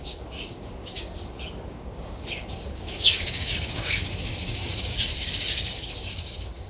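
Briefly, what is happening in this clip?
Small songbirds chirping: many short, high chirps scattered throughout.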